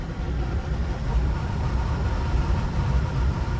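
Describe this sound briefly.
Electric panoramic sunroof of an MG SUV sliding open, over a steady low rumble.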